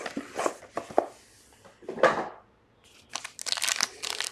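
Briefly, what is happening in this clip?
Foil wrapper of a trading card pack being handled.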